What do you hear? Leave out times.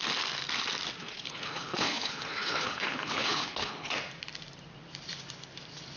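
Crinkling and rustling of a clear plastic bag and a torn paper firecracker wrapper being handled, with many small crackles and clicks.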